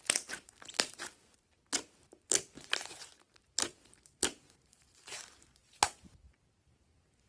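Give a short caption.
Hands kneading and squeezing glossy slime, giving clusters of sticky crackles and pops.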